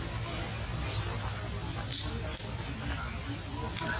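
Steady, faint high-pitched drone of insects in the surrounding forest, with a few small faint clicks about two, two and a half and four seconds in.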